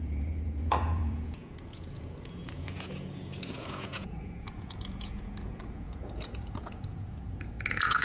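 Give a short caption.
Workshop handling sounds of rubbing and scraping on wooden scabbard pieces.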